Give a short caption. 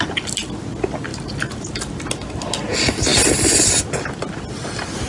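Close-miked mouth sounds of a person eating rice mixed with soy-marinated crab: wet chewing and small clicks of the spoon and lips.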